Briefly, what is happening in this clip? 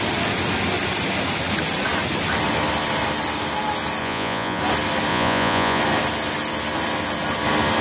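Industrial flatlock sewing machine stitching a T-shirt hem at high speed.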